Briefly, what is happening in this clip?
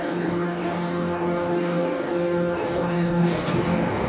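Hydraulic scrap-metal baler running, its motor and hydraulic pump giving a steady hum, with a few faint clicks.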